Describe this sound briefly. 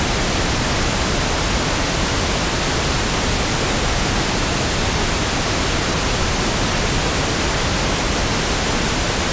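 Steady, unchanging pink noise: an even hiss spread across the whole range of pitch, with no tones or breaks.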